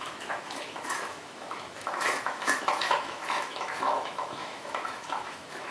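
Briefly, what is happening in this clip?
Brown bear cub eating from a metal bowl: irregular wet lapping and smacking with short clicks of the bowl.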